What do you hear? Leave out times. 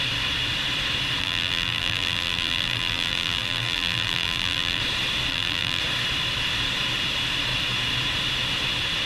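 Bell 430 twin-turbine helicopter running steadily: a continuous turbine whine and rotor noise with a high hiss, heard from outside the aircraft.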